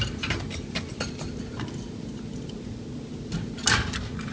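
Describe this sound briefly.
Black-capped lory moving about its wire cage: scattered groups of sharp clicks and light metallic rattles, with quiet gaps between them.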